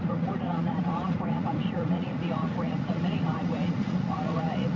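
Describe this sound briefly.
Steady engine and tyre drone inside a Jeep Liberty's cabin on a snow-covered road, with a voice talking low underneath.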